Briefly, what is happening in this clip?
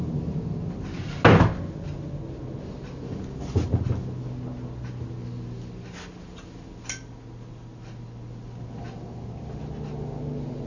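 Pressing with a clothes iron at an ironing board.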